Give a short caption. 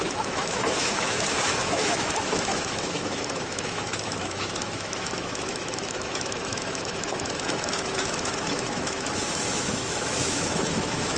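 Off-road vehicle driving over a rutted dirt track, heard from on board: a steady engine drone mixed with road noise.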